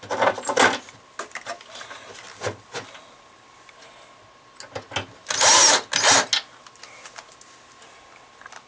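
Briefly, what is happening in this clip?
Cordless drill driving screws into the wooden back panel of a Leslie speaker cabinet in short runs, between knocks and rattles of handling.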